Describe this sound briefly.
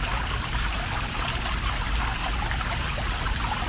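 Fountain's low, dome-shaped jet of water splashing steadily back into its basin. A faint low rumble runs underneath.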